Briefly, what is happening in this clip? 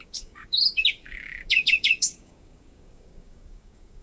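A songbird singing.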